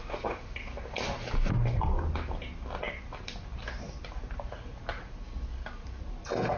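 Close-up eating sounds: wet chewing and mouth clicks, then sipping a drink through a straw, with a louder slurp near the end.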